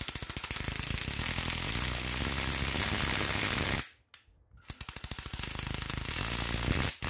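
Brushed-motor cordless impact driver, rated 4000 blows a minute, hammering in rapid, dense blows. It runs in three bursts, about four, two and one second long, and the last one trails off into a few separate blows. The hammer action runs smoothly.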